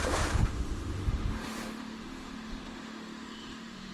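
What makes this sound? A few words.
fish splash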